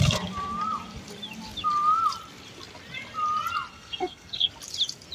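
Running water, loud for under a second, then cut off. After that, faint bird calls outdoors: three similar short whistled calls about a second and a half apart, with small high chirps between them.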